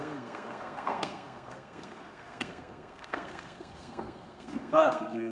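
A few sharp knocks and clicks over a low background murmur, with brief voice fragments; a man starts speaking near the end.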